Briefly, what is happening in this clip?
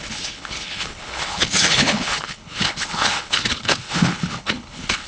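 Rustling and crinkling of a down jacket, down pants and nylon tent fabric, with scattered small clicks, as a person dresses and laces up hiking boots inside a small tent.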